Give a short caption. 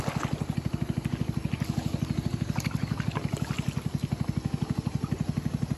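Motorboat engine running steadily with a fast, even pulse.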